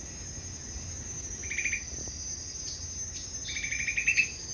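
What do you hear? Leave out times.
Forest insects.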